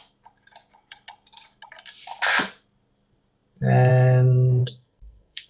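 Small clicks and rustles of a fibre-optic connector being pulled from the inspection probe and cleaned, with a short hiss about two seconds in. About three and a half seconds in comes a steady low hum of even pitch that lasts about a second.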